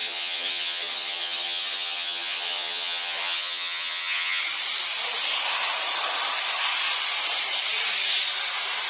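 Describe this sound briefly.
Compressed-air blow gun hissing steadily as it blasts accumulated brake dust out of the brake shoes and drum.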